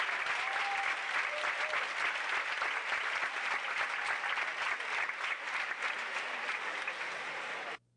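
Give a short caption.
Theatre audience applauding steadily.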